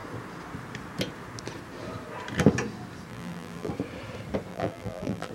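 Hand rivet gun being squeezed on a rivet in a car's fuel-filler door hinge: a series of sharp metallic clicks and clacks, the loudest a little under three seconds in, with quicker clicks in the last two seconds.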